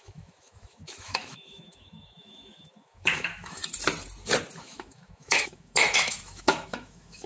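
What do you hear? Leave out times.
Hands mixing flour and milk into a dough in a plastic bowl.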